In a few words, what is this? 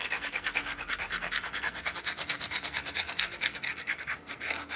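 abrading stone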